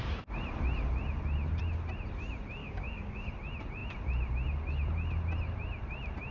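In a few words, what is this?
wind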